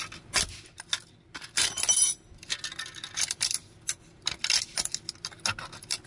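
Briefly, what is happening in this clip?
A plastic toy train caboose cracking and crunching under high-heeled sandals on concrete, its pieces snapping and grinding against the pavement. Irregular runs of sharp cracks and clicks come on and off throughout, with a few loud snaps.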